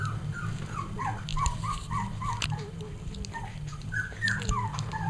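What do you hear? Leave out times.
Three-week-old Cavalier King Charles Spaniel puppies whimpering and yipping in play-wrestling.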